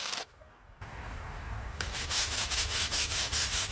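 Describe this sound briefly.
Stick (SMAW) welding arc crackling steadily on steel plate.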